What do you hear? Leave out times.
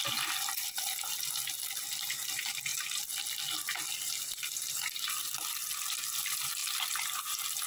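Flour-coated eggplant rolls frying in hot oil: a steady sizzle full of fine crackling and popping.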